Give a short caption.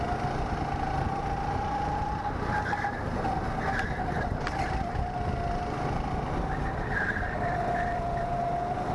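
Go-kart engine running at speed, heard from the driver's seat, its pitch rising and falling gently as the kart drives through the corners.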